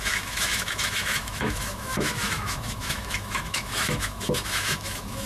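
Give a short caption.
Kitchen paper rubbing and scraping inside the oily connector socket of a Land Rover Discovery 2 ECU as it is cleaned out, with irregular small clicks and knocks from handling the metal case.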